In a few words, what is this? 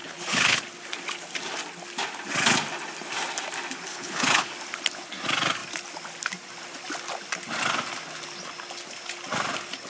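horse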